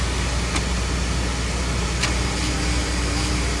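Car engine idling, a steady low hum heard from inside the cabin, with a couple of faint ticks and a steady tone joining in the last second and a half.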